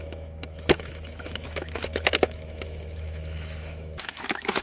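Scattered sharp clicks and knocks on wood: one about a second in, a quick cluster around two seconds in, and another cluster near the end. A steady low hum underneath stops shortly before the end.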